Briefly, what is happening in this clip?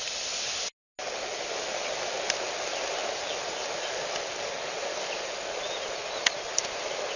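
A hand stirring raw small shrimp in an aluminium pot, a clicky rustle.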